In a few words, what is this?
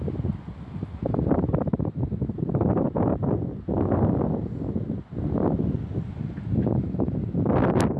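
wind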